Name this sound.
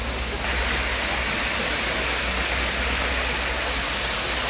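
waterfall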